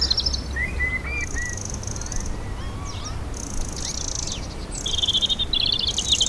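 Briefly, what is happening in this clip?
Outdoor ambience of small wild birds chirping and singing with many short high notes, over a low wind rumble on the microphone.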